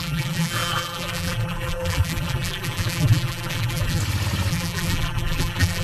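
Water pouring steadily from pond return pipes into a koi pond, splashing onto the surface, over a steady low hum. The splashing is briefly louder about a second in.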